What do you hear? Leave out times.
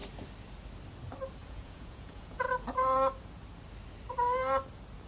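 A pet hen giving short, pitched calls in a few bursts.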